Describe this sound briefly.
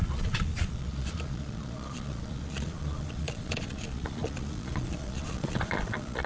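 Scattered light clicks and taps as a new oil filter is turned on by hand onto the filter mount of a Yamaha F250 SHO outboard.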